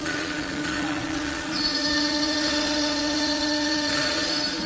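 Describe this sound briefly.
CNC router spindle cutting an MDF sheet, with a steady whine.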